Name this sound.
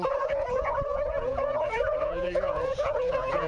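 beagle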